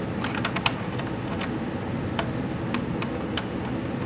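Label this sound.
bolts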